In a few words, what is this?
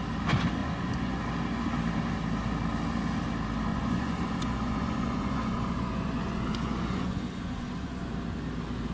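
backhoe loader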